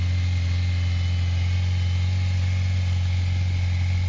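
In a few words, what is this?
motorcycle engine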